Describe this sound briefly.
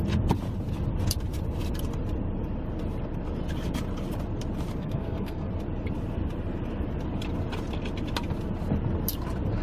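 Car engine and road noise heard from inside the cabin while driving.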